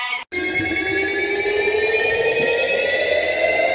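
A steady buzzy tone with many overtones, slowly rising in pitch for about three and a half seconds. It begins after a brief break about half a second in.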